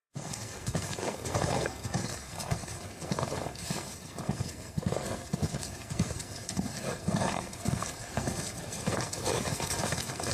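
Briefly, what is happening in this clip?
Hoofbeats of a horse cantering loose on a sand surface, an uneven run of soft strikes.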